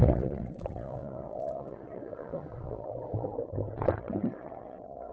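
Plunge into the sea heard on an underwater microphone: a loud splash at the start, then a muffled, steady rush and gurgle of air bubbles, with a short burst of bubbles about four seconds in.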